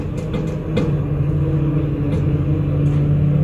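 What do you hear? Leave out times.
Tow pickup's 7.3-litre V8 diesel engine running with a steady low drone, heard through the body of the truck riding on its trailer, with a few faint clicks and rattles.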